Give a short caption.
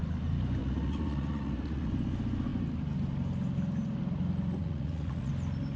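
Small boat's outboard motor running at a steady speed while the boat is under way.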